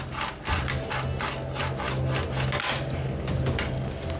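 Flat plastic lid rubbed back and forth over a ridged plastic texture plate while rolling green stuff putty between them, a rasping stroke about three times a second. Near the middle the rubbing stops with one sharp plastic click.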